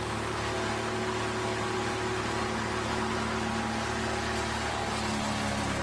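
Suzuki 1300 aircraft-conversion engine on a trike, run steadily at full throttle at about 4800 rpm and turning a 171 cm propeller through a 1:3 reduction drive. The propeller's coarse pitch setting holds the engine to about 4800 rpm at full throttle.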